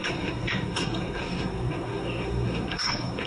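Metal spoons tapping and scraping in small glass bowls: a few light clicks, then one sharper clink with a short ring about three seconds in, over a steady low room hum.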